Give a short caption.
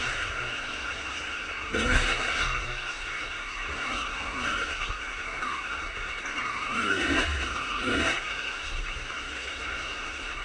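1995 Honda CR250R's single-cylinder two-stroke engine with a full Pro Circuit exhaust, revving up hard and falling back off the throttle about half a dozen times while riding, with wind on the microphone.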